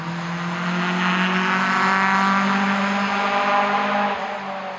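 A motor vehicle passing close by: a steady engine hum that swells to its loudest in the middle and starts to fade and drop in pitch near the end as it moves away.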